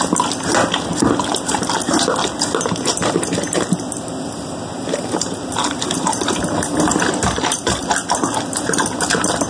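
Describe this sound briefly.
A dog eating its dinner from a bowl: steady irregular crunching, chewing and licking clicks, with a few louder knocks spread through as its muzzle works the food around the bowl.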